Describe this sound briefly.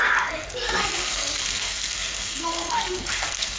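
Salmon cakes sizzling in oil in a nonstick skillet while a spatula scrapes under them to flip them.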